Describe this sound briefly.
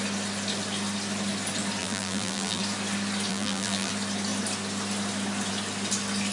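Aquarium filter running: a steady rush of circulating water over a constant low electrical hum from its pump.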